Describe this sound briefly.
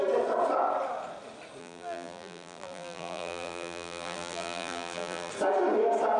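A voice reciting a prayer.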